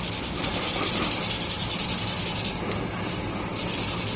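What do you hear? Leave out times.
Hand wet-sanding an oxidised vulcanite pipe stem with 600-grit paper, taking off the oxidation.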